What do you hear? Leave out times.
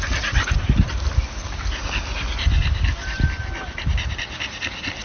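Husky panting close by in a quick steady rhythm.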